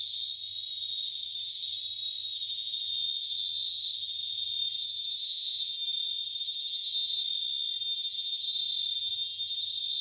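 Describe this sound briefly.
Small cicadas (the 'cigarrito') singing in chorus: one continuous, thin, shrill buzz at a high, steady pitch that barely wavers.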